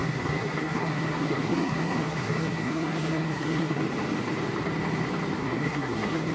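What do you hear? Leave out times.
Planetary-motion jacketed cooking kettle running, its stirrer motor and gearbox giving a steady mechanical hum with a thin high whine as the paddle turns through the cooking mixture.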